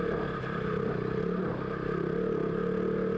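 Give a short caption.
KTM RC200's single-cylinder engine running steadily while riding.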